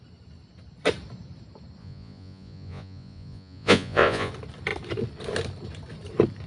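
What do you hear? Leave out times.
Chisel blade on a long harvesting pole striking into oil palm frond bases and fruit-bunch stalks in two spells of sharp chops, with heavy thuds as cut bunches and fronds drop to the ground.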